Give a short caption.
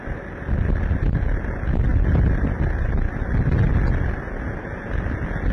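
Severe storm wind from a small tornado, picked up by a security camera's microphone: a steady wind noise.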